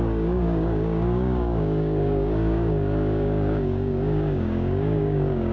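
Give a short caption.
Polaris RZR side-by-side UTV engine heard from inside the cab.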